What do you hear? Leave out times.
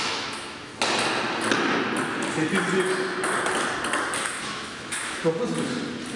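Table tennis balls being hit back and forth in rallies: quick, sharp clicks of the ball off rubber-faced paddles and bouncing on the table, with voices talking in the background.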